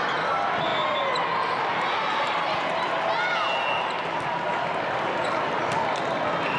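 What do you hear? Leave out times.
Volleyball play in a large, echoing sports hall: a steady din of many overlapping voices, with sneaker squeaks and the slaps of volleyballs being hit and bouncing on the court.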